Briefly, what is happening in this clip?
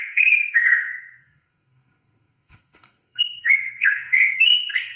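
Yellow-vented bulbul (trucukan), a female according to the uploader, singing in two long runs of quick, bubbly, repeated notes.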